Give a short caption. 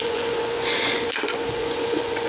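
Handling noise at a workbench.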